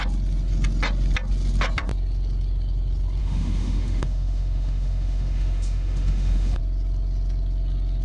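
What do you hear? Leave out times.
Metal spatula scraping and clacking on a hot steel griddle plate as chicken and rice are chopped and turned, with the food sizzling.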